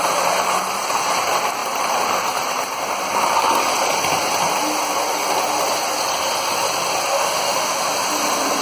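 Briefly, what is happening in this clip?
Hornby Intercity 125 model train running on its track under its ringfield motor, freshly fitted with a replacement brass drive gear.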